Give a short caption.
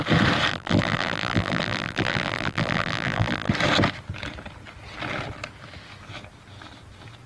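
A horse nosing into a bag of dog food: the bag crinkles, rustles and crackles with sharp clicks, in two long spells.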